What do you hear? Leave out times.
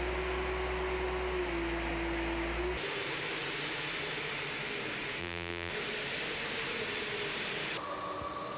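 Airbus A380 jet engines running.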